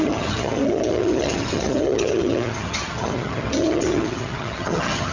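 Pigeon cooing: four low coos, roughly a second apart, with a couple of short knocks near the end.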